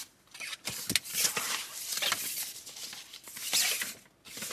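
A fabric windshield sunshade being unfolded and put up inside a car, rustling and scraping close to the microphone. The rustling comes in short, uneven spells with a few clicks and brief pauses.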